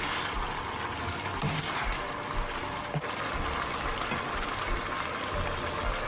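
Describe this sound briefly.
Sweet-and-sour sauce boiling hard in a frying pan: a steady bubbling, crackling hiss.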